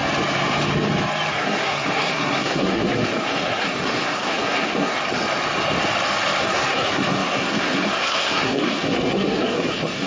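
John Deere 8R tractor's six-cylinder diesel engine running steadily under load as it passes, pulling a planter across the field.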